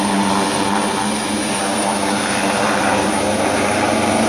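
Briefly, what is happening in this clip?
Turbine helicopter running on the ground and taking off.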